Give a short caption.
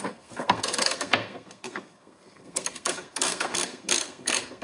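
Hand tools and parts working on the bare inner door shell of an Audi S3 8L: scattered knocks and rattles.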